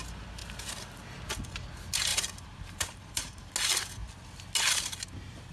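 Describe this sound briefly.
GradrBlade flat-bladed hand tool chopping repeatedly into a pile of dirt and mulch.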